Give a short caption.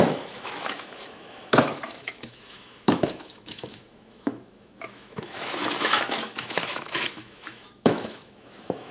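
Cardboard packing being pulled out and handled while unpacking a shop crane's box: rustling and scraping, with several sharp knocks as pieces are pulled free, set down and the parts inside shift.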